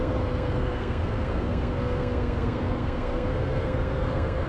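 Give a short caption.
A 155 cc motorcycle engine running steadily at cruising speed, a constant drone under heavy wind rumble on the microphone.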